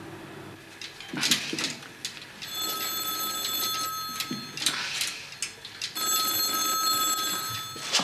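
Telephone bell ringing twice, a long ring and then a shorter one, calling for an answer. Sharp clicks and knocks of handled metal parts sound around it.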